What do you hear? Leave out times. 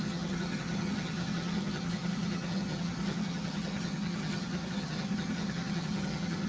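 1977 Honda Gold Wing GL1000's flat-four engine idling steadily through a homemade exhaust.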